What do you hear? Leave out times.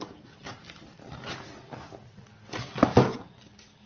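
Cardboard package being opened by hand: scattered light rustling and scraping.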